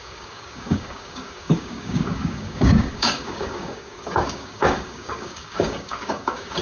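Wooden spatula stirring meat in a metal pot, knocking and scraping against the pot's side in an irregular run. The knocks start about half a second in and are loudest a little after two and a half seconds in.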